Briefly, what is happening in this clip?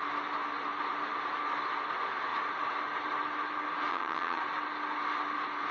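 Jeep driving steadily at speed.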